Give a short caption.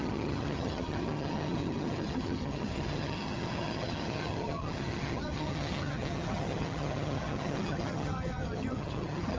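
Freight train of tank cars and gondolas rolling past close by: a steady rumble of wheels clicking over the rail joints, with a few brief squeals from the wheels.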